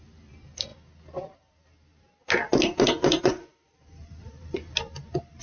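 A quick run of knocks on a tabletop, about six in a second, followed by a few lighter taps, as a hand rolls a small ball of plasticine back and forth under the palm to stretch it into a cylinder.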